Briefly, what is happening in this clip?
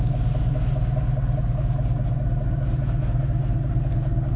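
An engine idling steadily: a constant low drone with a fine, rapid pulse and no change in speed.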